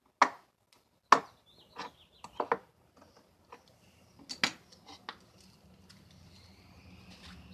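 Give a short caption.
Hand plane taking short strokes across the face of a wooden blank to true it up: about eight separate scrapes, irregularly spaced.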